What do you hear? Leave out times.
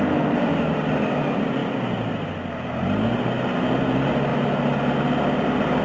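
New Holland Boomer 3050 tractor's diesel engine running steadily as the tractor drives.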